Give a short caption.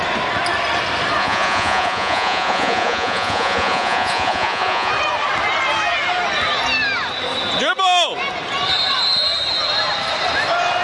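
Youth basketball game on a hardwood gym court: a basketball being dribbled amid a steady din of spectators' and players' voices.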